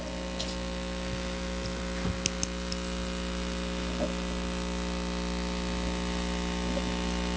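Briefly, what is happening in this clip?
Steady electrical mains hum on the meeting-room sound system, with a few faint handling or movement noises early on.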